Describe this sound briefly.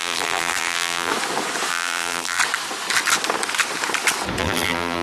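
A clear plastic lure box being handled and opened. Scattered clicks.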